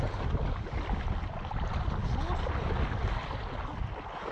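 Wind rumbling on the microphone over rushing, splashing river water, loud and steady and easing slightly near the end.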